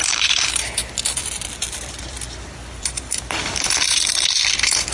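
Aerosol can of silly string sprayed in two short, uneven hissing bursts, the second longer, with sharp clicks of the nozzle before and between them.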